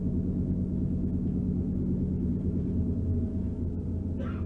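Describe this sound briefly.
A bus engine and drivetrain heard from inside the passenger saloon while the bus drives, the engine note rising and falling several times as it speeds up and slows, over a steady whine.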